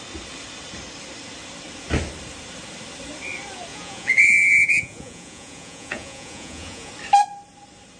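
BR Standard Class 2MT steam locomotive standing with a steady hiss of escaping steam, and a short high whistle blast about four seconds in. The hiss cuts off sharply about seven seconds in, with a few clanks along the way.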